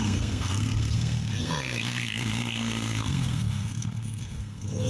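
Pitbike engine revving up and easing off, its pitch rising and falling as it rides the track, fading somewhat near the end.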